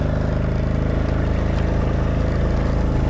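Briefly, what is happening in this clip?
Honda motorbike engine pulling away.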